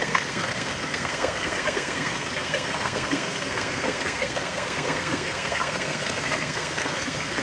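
Small mountain stream splashing over rocks in a short cascade into a shallow pool: a steady rush and bubble of running water.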